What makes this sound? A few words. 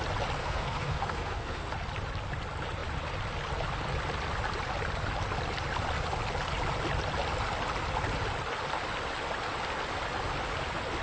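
fountain water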